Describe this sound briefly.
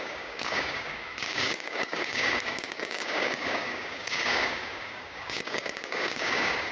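Aerial fireworks going off overhead, with rapid, continuous crackling and popping of bursting shells and crackling stars.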